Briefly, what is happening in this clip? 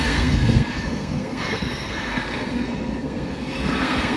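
Freight train rolling over a steel girder railroad bridge, a steady rumble of wheels and cars on the rails.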